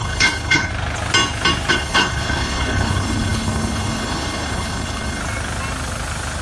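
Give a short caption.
Kubota L4508 tractor's diesel engine idling steadily.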